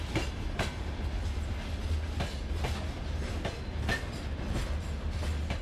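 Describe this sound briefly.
Open gondola wagons of a freight train rolling past close by: a steady heavy rumble with frequent wheel clacks over the rail joints.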